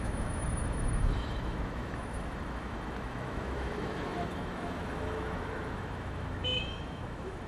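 City street traffic: a steady rumble of passing cars, with one short, sharp horn toot a little over six and a half seconds in.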